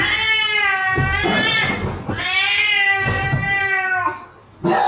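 Domestic cat yowling: two long drawn-out calls of about two seconds each, rising and then falling in pitch, followed near the end by a short, harsher cry.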